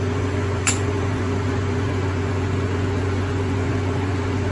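A steady low mechanical hum with a few held tones, and a single sharp click just under a second in: a keyboard key pressed to confirm Quit in a terminal menu.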